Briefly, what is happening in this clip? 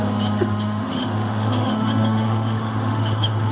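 Baby chicks peeping continuously in rapid, high, short notes.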